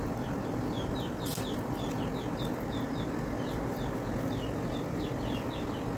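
A small bird chirping over and over in short, high, falling notes, two or three a second, over a low steady hum. A single sharp click about one and a half seconds in.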